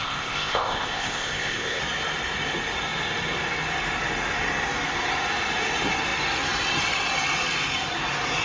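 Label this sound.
steam locomotive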